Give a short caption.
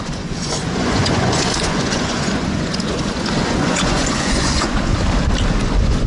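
Wind buffeting the microphone over water sloshing around a small fishing boat.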